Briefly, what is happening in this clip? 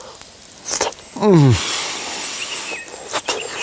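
A man chewing a hot mouthful of braised lamb shank, with light clicks and rustles of handling.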